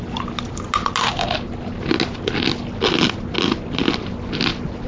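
Person biting into a freeze-dried Hi-Chew: a sharp crack about a second in as the crisp, chewy-turned-brittle candy breaks, then steady crunching chews about twice a second as it crumbles.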